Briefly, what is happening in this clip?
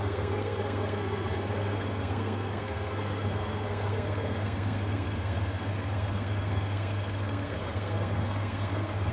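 CNC roll bending machine running steadily, its driven rollers feeding a tube through and bending it into a spiral heat-exchanger coil.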